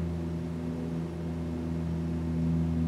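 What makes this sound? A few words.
hum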